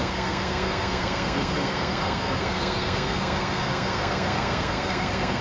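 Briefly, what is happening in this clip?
A car engine idling steadily with a constant low hum, under the open bonnet of a Hindustan Ambassador while its air-conditioning is charged with refrigerant through a gauge manifold.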